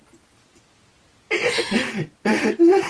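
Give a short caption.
Two people laughing.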